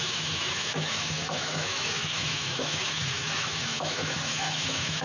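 Chicken pieces and spice masala sizzling in hot oil in a wide metal pan while a spatula stirs them, with a steady hiss and a few sharp knocks of the spatula against the pan.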